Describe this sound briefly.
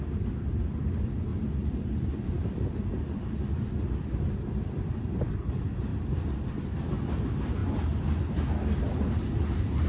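Freight train cars rolling past.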